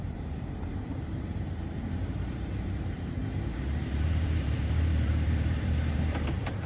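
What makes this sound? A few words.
jeep engine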